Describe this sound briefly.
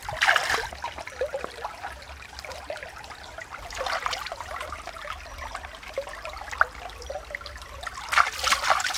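Hands splashing and swishing shrimp through shallow stream water, trickling and splashing in irregular bursts, some louder than the rest.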